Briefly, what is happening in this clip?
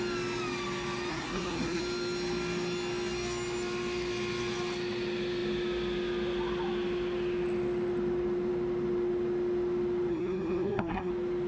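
Cabinet table saw running with a steady motor hum.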